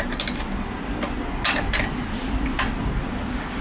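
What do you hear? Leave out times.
Hand tools clicking and clinking on the metal linkage brackets of a set of individual throttle bodies as the brackets are tightened: irregular light clicks and taps, a few sharper knocks among them.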